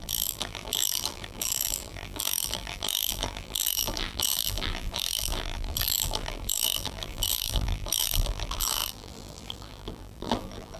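Socket ratchet clicking in repeated strokes, about one and a half a second, as it unscrews the front axle of a Suzuki DR650. The strokes stop about two-thirds of the way through, leaving a few quieter clicks.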